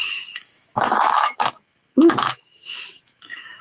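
Jewellery being handled on a table in short bursts of rustling and light knocking, with a brief murmured vocal sound a little over two seconds in.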